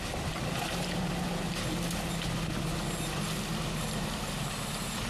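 Toyota LandCruiser 4x4 engine running low and steady as it crawls down a steep, rutted dirt bank, heard at a distance with wind on the microphone and a few scattered clicks.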